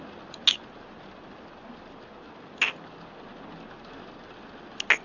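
Soft wet smacks, three of them about two seconds apart, the last a quick double, over a faint steady hiss.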